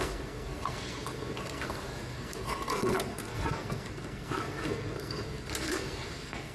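Irregular clicks, knocks and rustling of hands handling tools and the copier's metal parts, with the loudest knock about two and a half seconds in.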